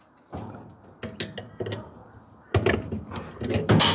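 Pliers working at a dryer's seized idler pulley to pull it off its post: irregular metal clicks, scrapes and creaks, loudest a little before the end. The idler has stuck fast on its grippy post and is breaking apart.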